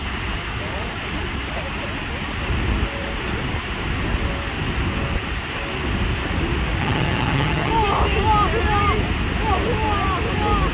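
Steady roar of Niagara's Horseshoe Falls plunging into the gorge, mixed with wind on the microphone. People's voices call out over it in the last few seconds.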